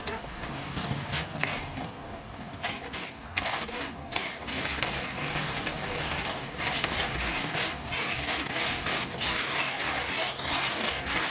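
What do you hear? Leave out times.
Sugar syrup heating in a large aluminium pot on a gas burner, stirred with a long metal ladle that scrapes against the pot, with bubbling and a steady low burner roar underneath.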